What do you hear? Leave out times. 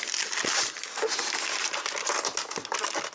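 Clear plastic wrapping crinkling and rustling as a white foam packing case is handled and pulled open.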